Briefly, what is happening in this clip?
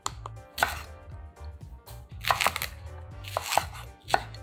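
Large kitchen knife chopping a Japanese long onion (naga negi) on an olive-wood cutting board.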